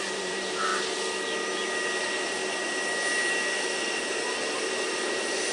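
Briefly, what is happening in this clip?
Jet noise from a Boeing 777-F's GE90 turbofans at take-off power as the freighter climbs away: a steady rushing hiss with a thin whine running through it.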